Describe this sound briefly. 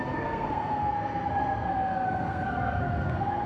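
Emergency vehicle siren sounding a slow wail.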